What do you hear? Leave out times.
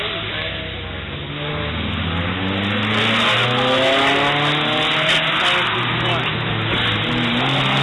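Ford Escort drift cars' engines revving hard and dropping back again and again, the pitch rising and falling with each throttle blip, with more than one car audible at once.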